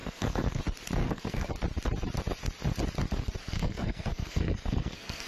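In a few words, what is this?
welding arc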